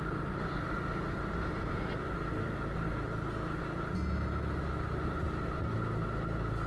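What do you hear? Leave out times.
Motor scooter running steadily along the road, its engine and road noise mixed with a low rumble of wind on the microphone and a steady high whine.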